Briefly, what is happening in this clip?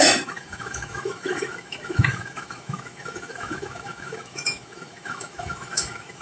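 Soaked chana dal being tipped into an empty stainless-steel mixer-grinder jar: a few clinks and knocks against the steel.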